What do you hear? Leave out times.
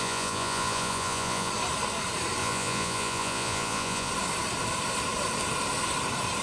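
A steady mechanical drone with several high, unchanging whining tones.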